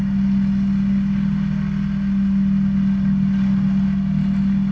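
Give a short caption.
Sakai single-drum road roller's diesel engine running steadily as the roller moves over loose soil, with a low steady hum.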